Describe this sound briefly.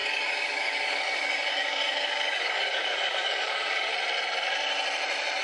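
Small electric drive motors and gearing of a radio-controlled scale Cat 966 wheel loader whirring steadily as it drives.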